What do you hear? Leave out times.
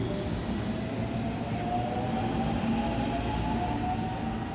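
JR West 223 series electric multiple unit pulling out past the platform: a whine from its traction motors rising in pitch as it picks up speed, over the steady rumble of wheels on rail.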